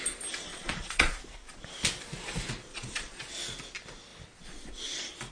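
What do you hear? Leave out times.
A boxer dog moves about excitedly, breathing and sniffing noisily.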